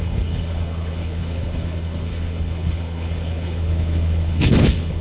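Steady low hum, with one loud, short thump about four and a half seconds in.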